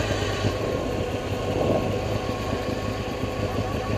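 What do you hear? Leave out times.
Motorcycle engine running under way with wind and road noise.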